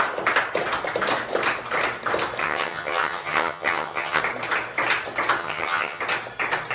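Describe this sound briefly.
Audience applauding: many hands clapping quickly and irregularly, loud and sustained.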